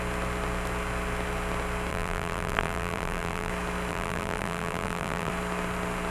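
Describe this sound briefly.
Steady electrical hum and hiss on the Apollo 15 mission audio recording, with several constant tones and no voices.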